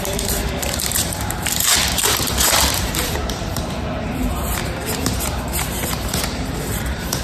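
Yu-Gi-Oh! trading cards being handled and sorted by hand, with light clicks of card against card and two brief rustling swishes about one and a half and two and a half seconds in.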